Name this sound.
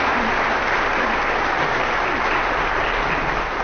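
applause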